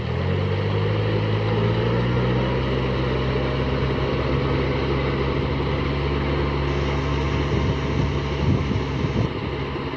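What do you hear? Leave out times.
Yanmar 494 tractor's diesel engine running under load while puddling a flooded rice paddy on cage wheels, with the churn of mud and water.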